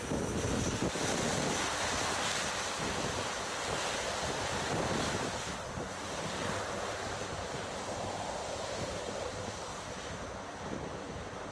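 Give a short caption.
Four-engine C-130J-type military turboprop taxiing on the runway.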